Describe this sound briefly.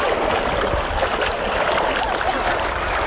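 Beach ambience: surf washing on a sandy shore, steady and unbroken, with wind gusting on the microphone and a faint murmur of distant voices.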